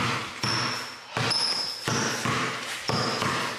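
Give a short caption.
Two basketballs dribbled at once on a concrete garage floor, a quick, continuous run of bounces.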